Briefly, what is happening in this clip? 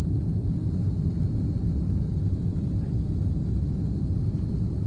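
Steady low rumble of an Airbus A330-300's engines and airflow, heard from inside the cabin as the airliner climbs out after take-off.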